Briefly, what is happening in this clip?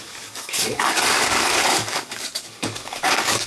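Irregular clicks, knocks and rustles of hands handling parts of a model railway layout, working the road tunnel into place under the track boards.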